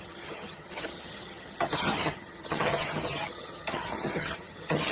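Wooden spoon stirring and scraping semolina roasting in butter and oil in a frying pan: a dry, rasping scrape in repeated irregular strokes.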